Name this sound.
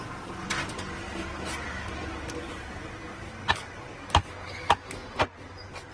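knife chopping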